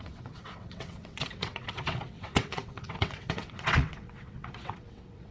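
A run of light, irregular clicks and taps of fingers and nails on a MacBook Air M2's aluminium case as the laptop is handled, the loudest about three and a half seconds in.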